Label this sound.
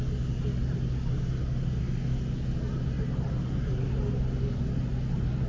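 machine hum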